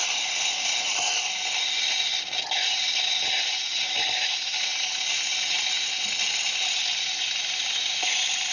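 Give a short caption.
Rancilio Silvia's steam wand hissing into a stainless milk pitcher, steaming and frothing the milk with a steady gurgling hiss.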